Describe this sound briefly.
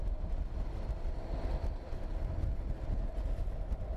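Heavy wind noise and distortion on the motorcycle-mounted camera's microphone while riding, with the motorcycle's engine running underneath.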